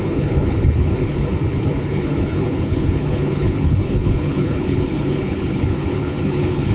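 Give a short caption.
Waste-tyre pyrolysis plant machinery running: a steady mechanical hum with a constant tone and a light, regular ticking.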